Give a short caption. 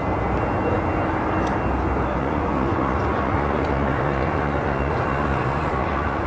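Airliner engines running, a steady rumble with faint high whining tones over it.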